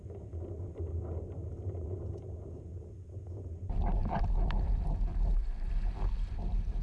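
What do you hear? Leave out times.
Wind rumbling on the camera's microphone together with water rushing and splashing against a windsurf board.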